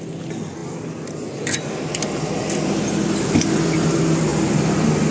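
A truck cab's door lock and handle clicking and clunking as the door is unlocked and opened, with several sharp clicks. Under them runs a steady engine hum that grows louder about two seconds in.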